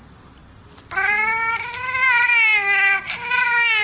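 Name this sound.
cat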